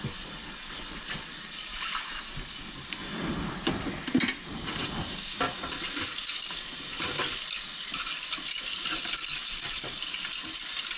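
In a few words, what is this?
faucet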